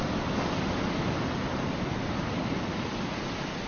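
Steady rushing water noise, like surf or a boat's wake, easing off near the end.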